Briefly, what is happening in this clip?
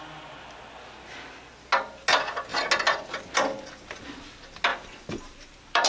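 Ratcheting hand tool clicking in short runs of rapid clicks with pauses between, as the new burner tubes of a gas grill are fastened in place.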